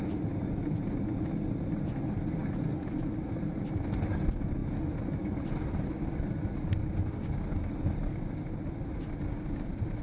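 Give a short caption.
Cabin noise of a Boeing 777-300ER with GE90 engines on final approach and landing.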